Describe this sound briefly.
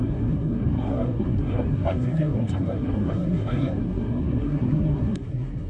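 A van's engine and road noise heard from inside the cab.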